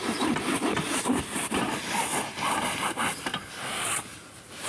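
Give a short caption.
Irregular rubbing and scraping.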